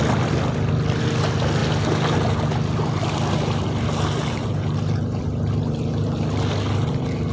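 A steady, unchanging engine hum, like a boat motor running, under a constant rush of wind and water noise.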